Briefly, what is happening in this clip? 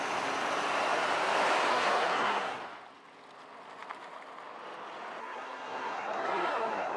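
2020 Ford Super Duty F-250 pickup driving by on asphalt.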